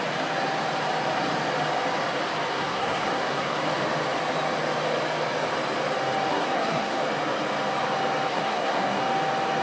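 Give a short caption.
Breddo Likwifier 300-gallon high-shear blender running on its 60 HP electric motor: a loud, steady whirring with a constant whine over it.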